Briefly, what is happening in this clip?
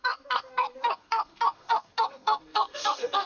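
Men laughing hard and uncontrollably.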